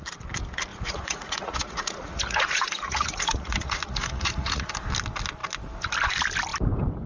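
A knife scraping the scales off a small fish by hand: a quick, uneven run of sharp scratchy clicks over a low rumble. About six and a half seconds in, the scraping stops and only the low rumble remains.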